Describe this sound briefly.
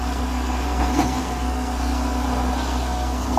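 Concrete mixer pump machine running.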